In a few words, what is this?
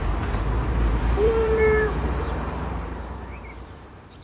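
cat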